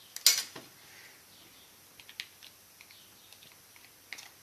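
A few light clicks and taps from a small plastic borax container and its cap being handled, the sharpest click about half a second in and fainter ticks later on.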